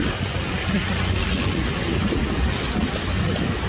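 Steady low rumble of wind and ocean surf on an exposed sea cliff, with a woman's brief exclamation at the very start.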